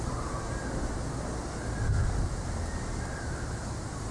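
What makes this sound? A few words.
ambient noise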